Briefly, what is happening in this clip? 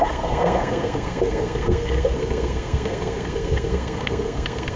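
Underwater sound from a snorkeler's camera: a muffled low rumble of water movement that comes and goes, with a faint steady hum and scattered small clicks.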